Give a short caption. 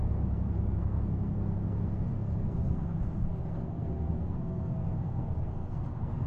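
Scania N94UB bus's diesel engine and driveline heard from inside the saloon, running under way with a steady low drone.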